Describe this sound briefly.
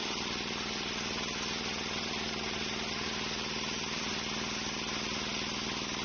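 Large sawmill circular saw running steadily and ripping lengthwise through a log of waru (sea hibiscus) wood, a constant machine hum under a continuous hiss of the blade cutting.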